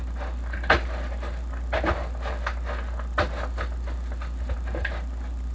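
Potato masher mashing bananas by hand in a bowl: irregular squelching knocks as the masher pushes through the fruit and hits the bottom of the bowl, thinning out near the end. Under it runs a steady low hum.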